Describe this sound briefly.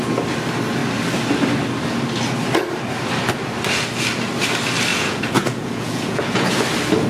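Bakery dough being cut, weighed and worked by hand on a wooden bench: repeated knocks, thuds and clatters from the dough, knife and balance scale, over a steady low hum, with background voices.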